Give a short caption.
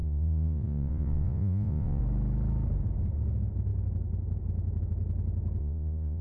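CF Moto side-by-side's engine running as it drives along a trail.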